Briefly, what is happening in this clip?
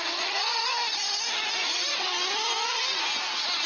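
Several 1/8-scale nitro RC buggies and truggies running around a dirt track. Their high-pitched engines rev up and drop back over and over, overlapping one another.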